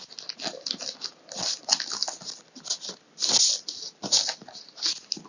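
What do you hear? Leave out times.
Thin frosted plastic wrapping crinkling and rustling as it is handled around a clear phone case, in irregular short crackles that come louder now and then.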